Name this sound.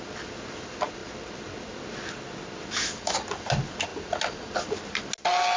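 stand mixer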